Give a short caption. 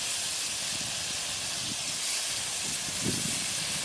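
Skewered prawns sizzling as they shallow-fry in hot oil in a pan: a steady frying hiss, with an uneven low rumble underneath.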